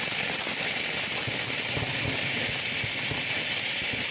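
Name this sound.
firework fountain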